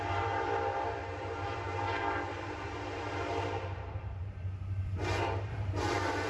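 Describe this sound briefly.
Nathan Airchime K5LLA five-chime diesel locomotive horn sounding long blasts with a short one between, the grade-crossing signal, over a low locomotive rumble; on one passing its chord drops in pitch as the locomotive goes by. In the later part a railroad crossing bell rings steadily under the horn.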